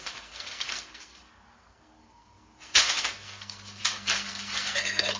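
Metal screw-top lid being twisted off a glass candle jar: a sharp click about three seconds in, then metal scraping against the glass.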